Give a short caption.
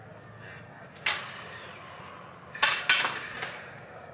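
Lightsaber blades clacking against each other in sparring.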